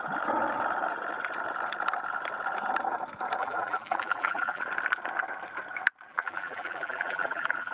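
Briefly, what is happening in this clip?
Muffled, steady water noise picked up by a camera held underwater.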